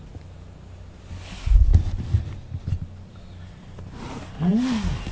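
Rustling and low thumps of the camera brushing against fur about one and a half seconds in, then a single low, drawn-out cat call that rises and falls in pitch, about four and a half seconds in.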